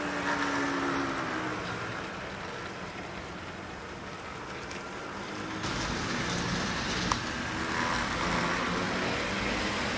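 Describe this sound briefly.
HO scale model locomotives running on a layout, a steady mechanical running noise.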